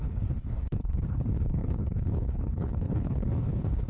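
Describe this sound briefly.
Car driving at speed, with a heavy, steady rumble of road and wind noise on a microphone held out of the car window.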